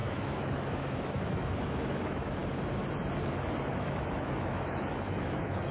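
Helicopter running steadily: engine and rotor noise, a dense even rush with a low steady hum underneath.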